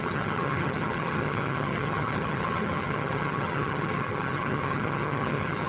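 Chicken curry simmering and bubbling in a pan, heard as a steady hiss over a low, even hum.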